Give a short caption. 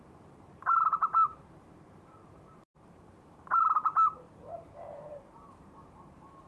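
Zebra dove (perkutut) cooing its lure call.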